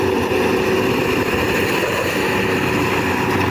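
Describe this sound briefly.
Tractor engine running steadily under load while pulling a Pöttinger Europrofi loader wagon that picks up cut grass, a continuous drone with a constant whine.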